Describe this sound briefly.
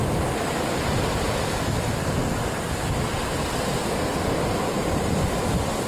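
Steady noise of ocean surf washing on the beach, mixed with wind buffeting the microphone.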